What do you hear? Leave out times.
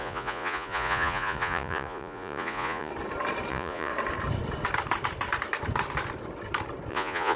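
Dozens of glass marbles rolling and clattering down carved wooden marble-run tracks, swirling around a carved wooden bowl and dropping through its hole into a plastic toy dump-truck bed.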